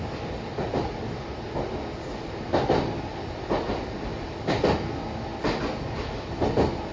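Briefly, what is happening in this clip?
Running sound inside a Meitetsu Bisai Line electric train car.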